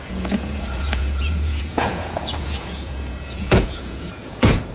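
Axe chopping into a log stump: two sharp chops about a second apart in the second half, with a fainter knock a couple of seconds in.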